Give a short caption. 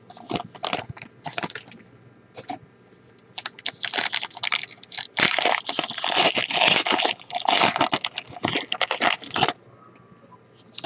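Foil wrappers of 2018 Panini Select football card packs being torn open and crinkled in the hands. They crackle in three bursts with sharp snaps.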